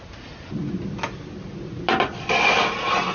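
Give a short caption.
Aluminium foil crinkling and rustling as it is handled and peeled back from a pan of rolls.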